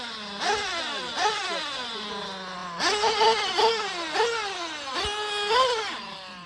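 Nitro RC buggy's small two-stroke glow engine being blipped on the stand with its wheels off the ground: about eight quick revs that shoot up to a high whine and fall back to idle, one held a little longer about two and a half seconds in, as the engine is warmed up.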